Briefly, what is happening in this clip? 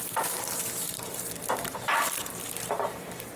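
Plates, forks and condiment bottles being gathered up off a table: scattered clatters and scrapes of dishes and cutlery.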